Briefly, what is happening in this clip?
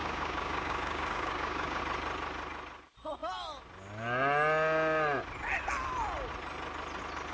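Tractor engine sound running steadily, broken off and resumed a few times.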